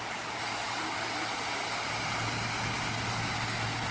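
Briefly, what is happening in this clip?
Large public fountain's water jets splashing into the basin.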